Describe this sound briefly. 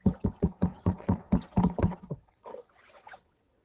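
Water sloshing and splashing in a wide gold pan as a miner swirls and shakes it in shallow muddy water to wash off sediment.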